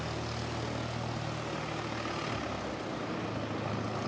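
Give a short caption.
Light propeller aircraft piston engines running steadily at low power while taxiing, a constant drone.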